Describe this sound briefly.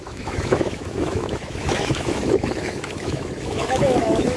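Wind buffeting the microphone over choppy water slapping and splashing against a small boat, rising and falling in gusts.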